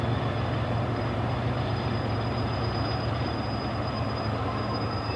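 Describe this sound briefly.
CSX diesel freight train approaching, its locomotive engine giving a steady low rumble.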